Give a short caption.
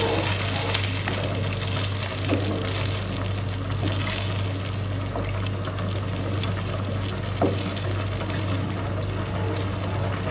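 White cheese sauce bubbling and sizzling in a nonstick frying pan while a wooden spatula stirs and scrapes through it, with a few light knocks of the spatula against the pan. A steady low hum runs underneath.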